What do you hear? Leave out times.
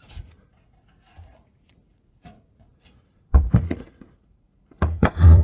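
Hand tools and small pressed-steel toy-truck parts knocking on a steel workbench.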